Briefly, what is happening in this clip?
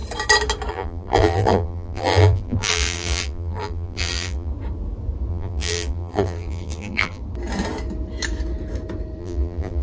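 Thin sheet-metal parts of an old oil hurricane lantern clinking, tapping and rattling as it is taken apart by hand and with pliers: a run of light metallic clicks.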